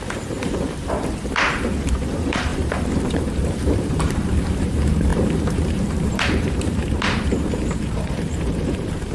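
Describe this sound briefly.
Steady rain hiss with a low rumble underneath, and a fireplace crackling in sharp, irregular pops.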